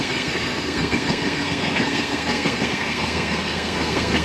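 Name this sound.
passenger train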